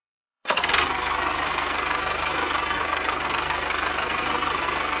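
A small motor-driven machine running steadily with a rapid, even chugging pulse, cutting in suddenly less than a second in.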